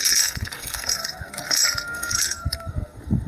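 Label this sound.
washer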